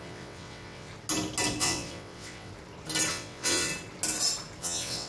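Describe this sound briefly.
A wire-mesh spider strainer clinking and scraping against an aluminium kadai as fried curry leaves are scooped out of the oil.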